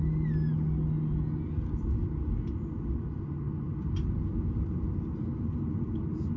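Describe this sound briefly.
Boeing 737-800 cabin noise while taxiing: a steady low rumble from the engines at idle and the wheels rolling on the taxiway.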